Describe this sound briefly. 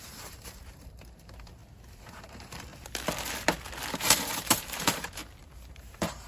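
Crinkling and rustling of camping gear and packaging being handled.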